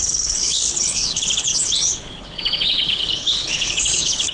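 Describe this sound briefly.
Songbirds singing and chirping, several calls overlapping.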